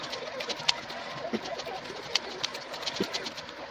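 Scissors snipping through corrugated cardboard, a run of sharp irregular clicks, with a pigeon cooing in the background.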